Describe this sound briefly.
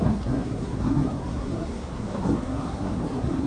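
Thunderstorm.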